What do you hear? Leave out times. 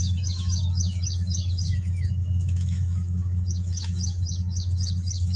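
Dry red dirt clumps crumbling between the fingers.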